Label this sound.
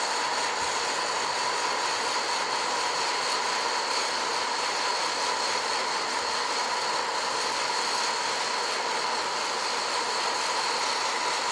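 coffee roaster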